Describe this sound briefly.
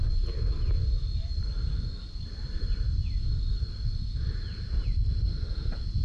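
Insects droning steadily at a high pitch, with a constant low wind rumble on the microphone and a few short, falling chirps.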